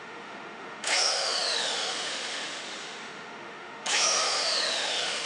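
Two short bursts of a cordless power tool, about three seconds apart, driving the centre bolt of a flywheel puller on an outboard's flywheel. Each starts suddenly with a high whine that falls in pitch and fades over about a second and a half; the flywheel has not yet broken free.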